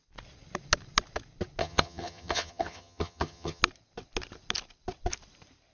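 A machete chopping into a green bamboo tube: a quick, uneven series of sharp cuts and knocks, about three or four a second, stopping abruptly a little before the end.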